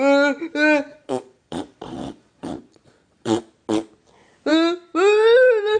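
A person's voice making silly tantrum noises for a hand puppet: a few short pitched yelps, then a string of short spluttering, raspberry-like blasts, then a long buzzing, wavering tone that rises in pitch, like a pretend tuba.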